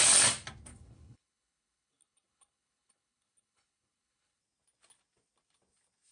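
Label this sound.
drill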